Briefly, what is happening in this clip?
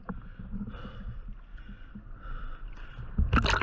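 Seawater sloshing, splashing and gurgling against an action camera's waterproof housing, in irregular rushes, both underwater and at the surface.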